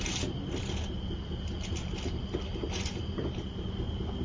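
A steady low rumble with a constant thin high drone over it, and a few short faint ticks and scrapes.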